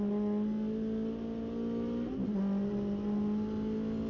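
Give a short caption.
Datsun 510 race car's engine under hard throttle, heard from inside the cabin.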